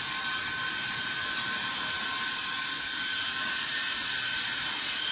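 CNC bridge saw blade cutting a stone slab wet, with water spraying onto the cut: a steady, loud hissing grind with a constant high whine.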